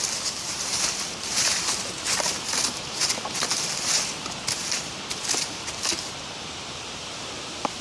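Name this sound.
footsteps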